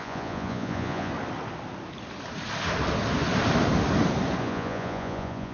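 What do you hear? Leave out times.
Small lake waves breaking and washing onto a pebble beach.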